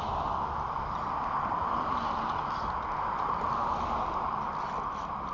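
Steady wind rumble on the microphone mixed with a constant hiss of road traffic crossing the bridge.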